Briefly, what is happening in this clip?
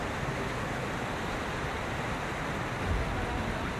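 River water rushing over rocks and down a whitewater chute, a steady loud rushing noise, with three brief low thumps spread through it.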